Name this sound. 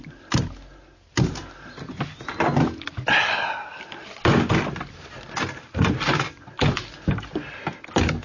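wooden impacts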